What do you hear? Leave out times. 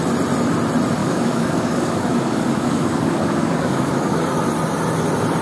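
Steady rush of a strong hose jet spraying water onto a soaked, foamy wool rug, over a steady motor hum.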